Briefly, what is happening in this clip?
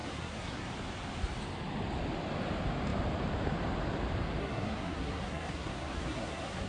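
Mountain creek rushing over rocks in small cascades, a steady rush of water that grows gradually louder, with a couple of brief knocks.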